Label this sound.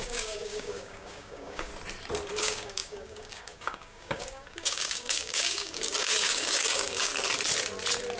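plastic wrap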